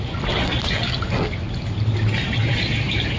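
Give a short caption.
Calm water lapping softly at a sandy mangrove shore.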